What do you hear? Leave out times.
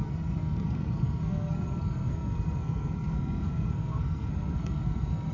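Steady low rumble of an Airbus A320 cabin.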